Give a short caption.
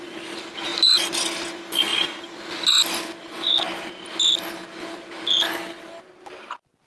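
Milling machine spindle running an end mill through purpleheart hardwood, with the table fed by hand: a steady hum under the cutter's hiss and irregular sharp bites as it chews out a pocket.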